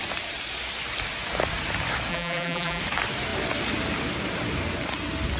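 Light rain pattering steadily, with a few faint ticks.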